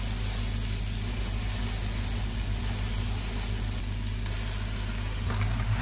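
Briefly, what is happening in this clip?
Vegetables sizzling steadily as they stir-fry in a frying pan.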